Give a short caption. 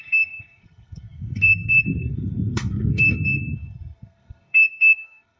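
Electric oven's timer beeping.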